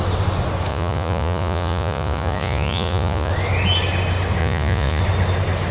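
Woodland songbirds calling: a few short high whistled notes near the start, then two rising whistled calls a little after the middle, over a steady low hum.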